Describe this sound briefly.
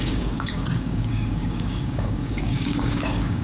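A toddler eating sushi by hand: scattered small clicks and smacks of mouth and fingers, about six in all.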